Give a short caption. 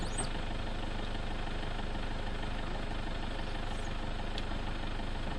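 A vehicle engine idling steadily, with a few sharp clicks over it.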